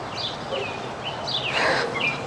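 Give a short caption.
Songbirds chirping in short calls over steady outdoor background noise.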